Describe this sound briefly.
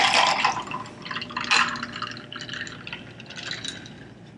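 Liquid being poured and splashing in a glass amid clinks of glassware.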